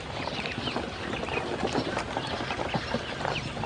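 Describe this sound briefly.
Yellow ducklings peeping now and then, over a steady run of small clicks and splashes as they dabble and feed in a plastic basin of shallow water.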